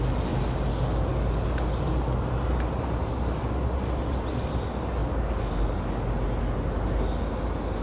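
Steady low rumble of distant city traffic, with small birds giving short, high chirps every second or two.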